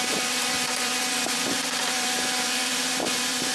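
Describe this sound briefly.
Steel jaws of a lathe's three-jaw chuck being taken out and refitted by hand: scattered sharp metal clicks.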